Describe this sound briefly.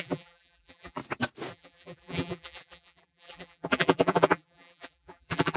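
Irregular knocks, taps and clattering as the wooden edge strips and white boards of an epoxy mould are hammered and pried loose from the cured resin slab.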